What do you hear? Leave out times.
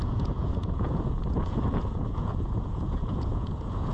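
Mountain bike descending fast over a dirt trail: a steady rush of wind on the microphone and tyre noise, with frequent clicks and rattles from the bike over bumps.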